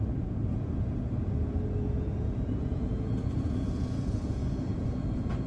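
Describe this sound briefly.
Steady cabin rumble of an Airbus A330-200 in flight on approach, engine and airflow noise heard from a seat beside its GE CF6 engine.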